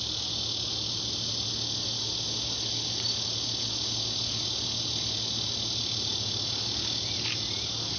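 Steady, high-pitched chorus of insects. A brief, louder chirp comes near the end.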